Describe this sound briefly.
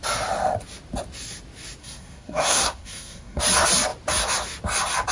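Sharpie felt-tip marker drawing letters on cardstock: a faint series of short scratchy pen strokes with brief pauses between them.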